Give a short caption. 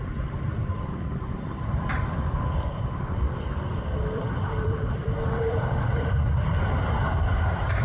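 Airbus A330 airliner landing, heard from a distance.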